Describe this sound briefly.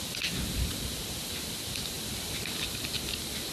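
Small, sharp metallic clicks at irregular intervals as a lock pick works the spool and serrated pin tumblers of a Sesamee padlock under tension, the pins setting and slipping.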